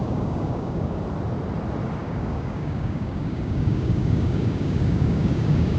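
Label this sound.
ocean waves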